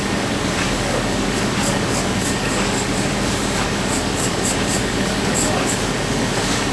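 Pencil scratching on drawing paper in short sketching strokes, over a steady low hum.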